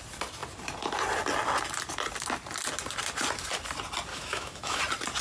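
Paper wrapping crinkling and tearing as a small gift box is unwrapped by hand, a run of irregular sharp crackles that is busiest in the middle.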